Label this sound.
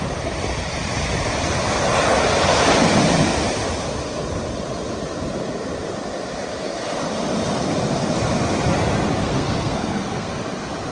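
ocean surf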